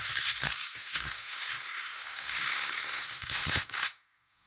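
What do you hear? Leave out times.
Welding arc crackling with a steady hiss while a weld bead is run.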